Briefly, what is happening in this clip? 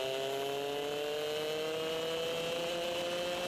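Racing kart engine recorded on board, revving high on the straights and dropping for the corners.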